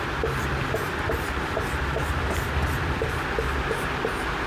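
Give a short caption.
Marker pen drawing on a whiteboard.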